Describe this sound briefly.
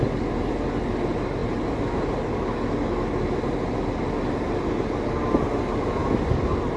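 Irish Rail diesel multiple unit pulling away from the station: a steady low engine and wheel drone that holds at much the same level.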